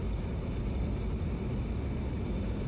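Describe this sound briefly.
Steady cabin noise of a Boeing 737-800 descending on final approach with flaps extended: a low, even rush of airflow and engine noise with faint steady high-pitched tones above it.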